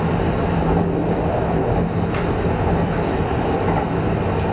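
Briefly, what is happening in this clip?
Kintetsu 22000 series limited-express motor car running at speed, heard from inside the car: a steady rumble of wheels and running gear with light clicks of rail joints.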